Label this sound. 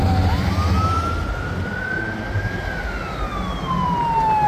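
siren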